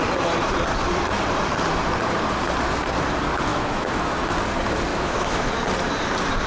Hradec Králové, Czech Republic - Summer City Night Walking